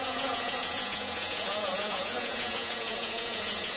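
Harmonium holding a steady reedy chord, with a man's voice singing a wavering, ornamented phrase about halfway through.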